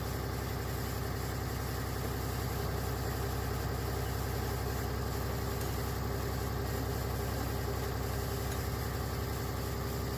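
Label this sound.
engine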